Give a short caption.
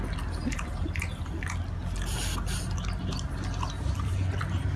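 French bulldog chewing and biting on a chunk of sweet potato: irregular wet smacking and clicking from its mouth, over a steady low rumble.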